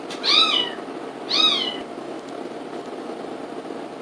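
A domestic cat meowing twice, about a second apart, each meow rising then falling in pitch, followed by quiet room tone.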